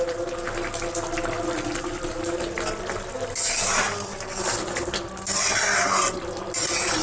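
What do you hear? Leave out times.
Steel spatula stirring and scraping in a kadai of simmering palak gravy as paneer cubes are folded in.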